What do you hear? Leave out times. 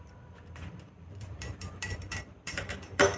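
A steel spoon and a small bowl of oil being handled: a scatter of light clicks.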